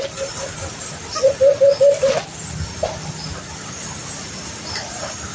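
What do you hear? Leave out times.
White-eared brown doves calling.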